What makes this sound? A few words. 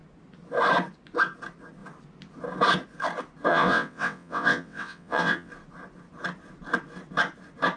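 scratch stylus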